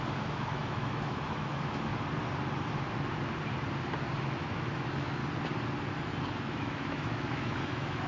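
Steady low mechanical hum over a constant noisy background, like a motor running, with a brief faint squeak near the end.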